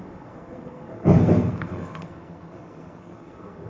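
A single dull thump a little over a second in, dying away within about half a second, against quiet room tone with a faint low hum.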